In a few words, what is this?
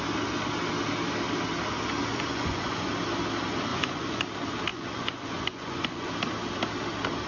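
hammer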